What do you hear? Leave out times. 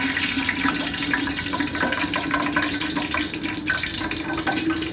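Water poured from a metal kettle into a steel vacuum flask.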